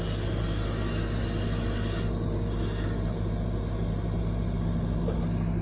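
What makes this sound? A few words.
engine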